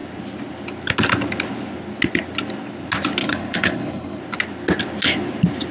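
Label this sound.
computer keyboard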